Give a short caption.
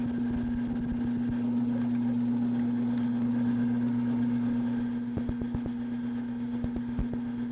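Round column mill-drill running with a steady motor hum while a twist drill is fed into the workpiece by the quill wheel.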